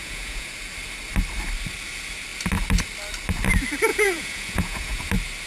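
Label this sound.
climbing gear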